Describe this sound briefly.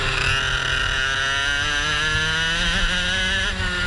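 IAME two-stroke kart engine of a Tonykart racing kart at full throttle, its pitch climbing steadily on each straight and dropping sharply when the driver brakes for the corners, several times over, with a steady low rumble underneath.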